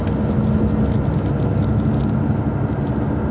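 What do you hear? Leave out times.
The Detroit Diesel Series 60 engine of a 2002 MCI D4500 coach running steadily, heard from on board the bus.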